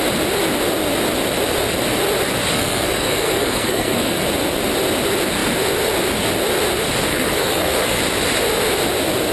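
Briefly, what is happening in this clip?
Ski-Doo snowmobile running at a steady trail speed: a loud, even engine drone with a slight waver in pitch, mixed with the rush of wind over a helmet-mounted camera.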